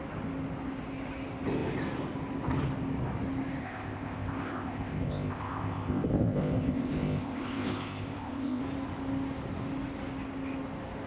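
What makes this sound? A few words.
wind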